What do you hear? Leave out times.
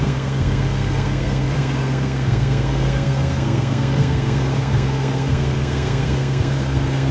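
A motorboat's engine running steadily at cruising speed, a constant low drone that holds one pitch, with a haze of water and wind noise over it.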